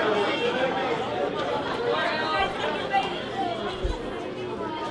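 Indistinct chatter of several people talking at once in an audience, with no single clear voice.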